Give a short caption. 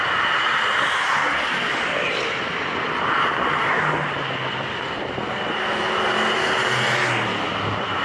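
Cars driving fast along a race track straight.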